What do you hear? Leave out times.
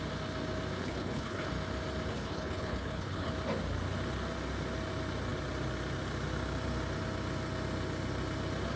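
Case backhoe loader's diesel engine running steadily at low revs while the backhoe arm is worked, with a steady high whine over the engine.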